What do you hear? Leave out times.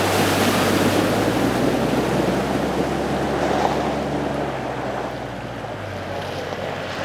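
4WD vehicles wading through a river crossing: water rushing and splashing around the wheels and bodywork, with the engines running steadily underneath. The mix changes abruptly a few times.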